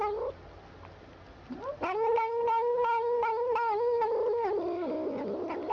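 Tabby cat yowling in long, drawn-out, steady calls while it suckles from a small nursing bottle, with faint regular clicks running through. The calls come three times; the middle one lasts about four seconds, and the last is short and cuts off abruptly near the end.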